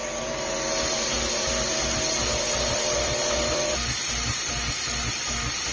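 CNC-converted Optimum MH28V milling machine's spindle turning an end mill at 4000 rpm and cutting steel, with a steady hiss from the mist coolant spray. The machine tone changes about four seconds in as the 1.2 mm width-of-cut pass begins, and the cut runs smoothly without chatter.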